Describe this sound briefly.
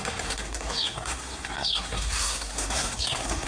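A songbird singing.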